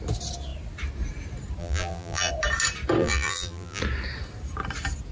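Thin metal washers clinking against the tops of a bicycle suspension fork's lowers as they are set back into the seal bores: a few light clinks and knocks, the loudest about two and a half seconds in.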